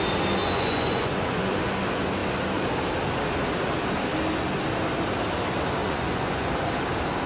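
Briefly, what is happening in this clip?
Shinkansen trains at a station platform: a loud, even rush of train running noise.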